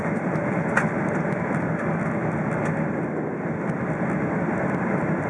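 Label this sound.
airliner cabin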